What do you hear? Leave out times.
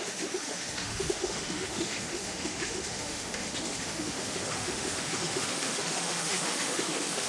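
Running water trickling steadily.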